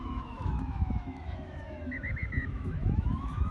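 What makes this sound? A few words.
siren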